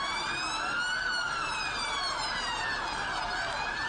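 Police vehicle siren sounding a slow wail: the pitch climbs to a peak about a second in, falls slowly for a couple of seconds, then starts to climb again near the end, over steady street noise.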